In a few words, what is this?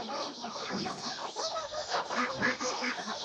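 poultry flock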